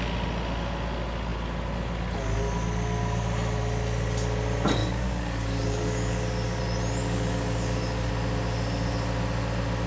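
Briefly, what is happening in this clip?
Yanmar Vio50 mini excavator's diesel engine running steadily while its hydraulics work the arm and tilting hitch.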